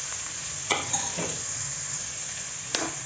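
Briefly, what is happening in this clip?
Chopped onion sizzling steadily in hot oil in a steel kadhai.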